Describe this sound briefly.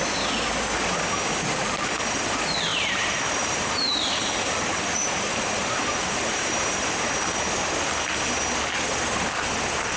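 Forest ambience.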